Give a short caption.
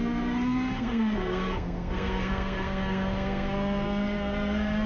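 Toyota AE86's four-cylinder engine pulling hard at high revs, heard from inside its stripped cabin. The pitch climbs slowly.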